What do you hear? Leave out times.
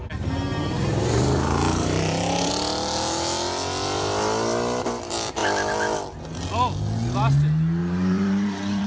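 Sports-car engines revving hard one after another as the cars pull away, the pitch climbing and dropping again and again.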